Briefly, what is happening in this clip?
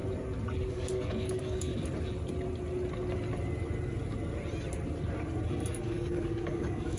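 Electric deep-drop reel winding in line under the load of a hooked fish: a faint motor whine that slowly sags in pitch, over a steady low rumble.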